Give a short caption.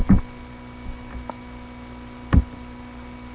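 A few isolated clicks from a computer keyboard and mouse.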